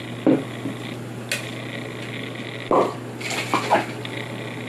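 Small clicks and taps of makeup products and tools being handled: a few scattered knocks, the sharpest just before the middle, and a quick run of small clicks shortly after.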